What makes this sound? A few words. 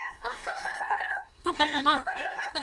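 laughter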